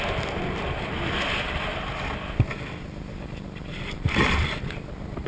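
Snowboard gliding and turning through deep powder snow, a steady rushing hiss of board and spray. A sharp knock comes about two seconds in, and a louder rush of snow about four seconds in.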